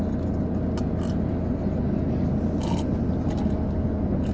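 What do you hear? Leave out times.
Steady low hum inside a stopped car's cabin.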